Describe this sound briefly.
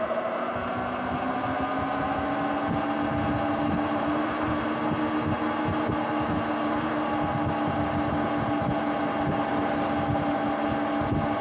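Sur-Ron electric dirt bike riding on pavement.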